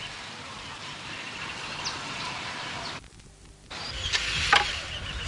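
Bird chirps over a steady outdoor background noise, then, after a brief drop-out, a louder low rumble with a few sharp knocks.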